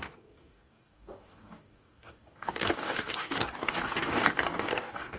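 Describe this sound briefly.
Newspaper wrapping crinkling and rustling as it is unwrapped by hand from a small potted plant.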